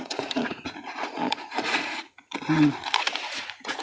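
Cardboard carton being handled and opened by hand: flaps rustling and scraping, with small crackles of packing tape. A short low-pitched sound comes a little past the middle.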